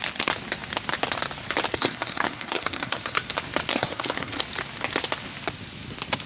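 Wood campfire crackling, with many sharp irregular pops that thin out over the last couple of seconds.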